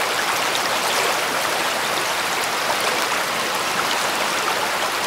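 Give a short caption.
Steady hiss of water circulating in a reef aquarium, with a few faint ticks through it.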